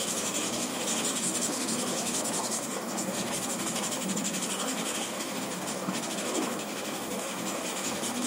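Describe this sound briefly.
Paper blending stump rubbing graphite into drawing paper: a faint, soft scratchy rubbing that swells and eases with the strokes.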